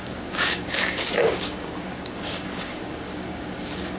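Fillet knife slicing and scraping along a fish's rib bones, a few short scrapes in the first second, with a brief vocal sound about one and a half seconds in. A steady low hum runs underneath.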